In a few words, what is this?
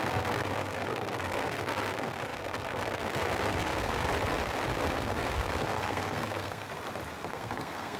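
rain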